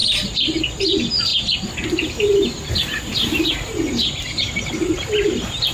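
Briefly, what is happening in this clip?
Many small birds chirping in quick, overlapping calls, with pigeons cooing low and repeatedly underneath for much of the first two-thirds.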